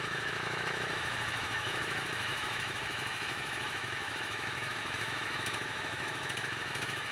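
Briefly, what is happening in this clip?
Monowheel's engine running steadily as it is ridden, heard from a camera mounted on the machine.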